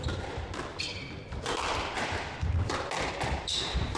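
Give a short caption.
Squash rally.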